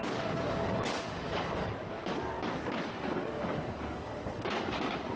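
Aerial fireworks shells bursting in a grand-finale barrage: about eight sharp bangs, some coming in quick pairs, over a continuous low rumble of more distant explosions.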